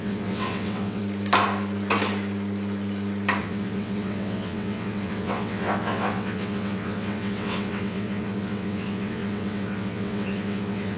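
Metal ladle stirring paneer masala gravy in a steel pan, with a few sharp clinks of the ladle against the pan, the loudest in the first four seconds, over a faint sizzle of the gravy cooking. A steady low hum runs underneath.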